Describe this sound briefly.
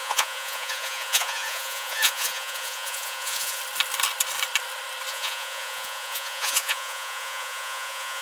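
Hand tools prying the old latch plate and its rivets off a Singer Featherweight sewing-machine case.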